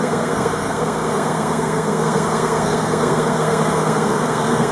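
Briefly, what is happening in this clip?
Steady buzzing of many Elgon Buckfast honey bees flying around their hive, which the beekeeper hopes is orientation flight and not swarming.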